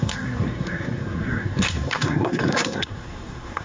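Sharp cracks of gunfire: one shot just after the start, then a quick run of four or five shots a little under two seconds in.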